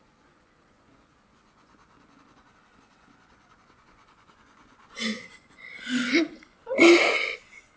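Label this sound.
human voice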